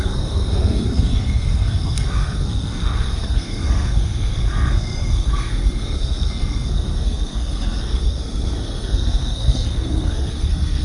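A bird calling about five times in quick succession, over a steady low rumble.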